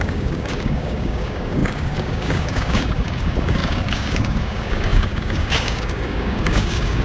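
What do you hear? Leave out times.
Footsteps and the rub of a worn camera as its wearer walks, a running stream of soft knocks over steady street noise.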